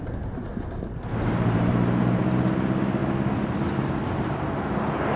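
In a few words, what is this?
car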